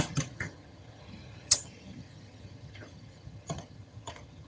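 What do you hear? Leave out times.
Small clicks and taps from dolls and props being handled.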